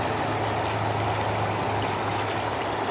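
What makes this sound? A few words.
river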